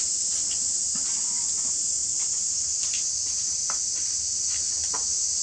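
Steady high-pitched drone of an insect chorus, with a few short clicks and rustles scattered through it.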